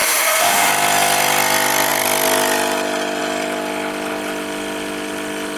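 Nespresso Lattissima+ capsule machine making a cappuccino: its pump starts humming steadily about half a second in, while the hiss of the milk frother fades away over the next couple of seconds, as the machine moves from frothing the milk to pouring the coffee.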